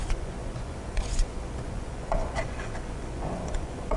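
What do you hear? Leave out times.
Steel spatula scraping and tapping on a glass plate as moist soil is worked into a paste for the liquid limit test.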